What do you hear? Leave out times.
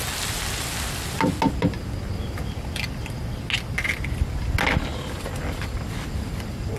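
Chopped tomatoes and green peppers sizzling steadily in a wide pan, stirred with a wooden spatula.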